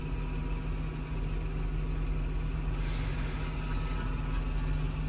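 John Deere tractor engine running steadily, heard from inside the cab as the tractor drives through deep floodwater, with a brief hiss about two and a half seconds in.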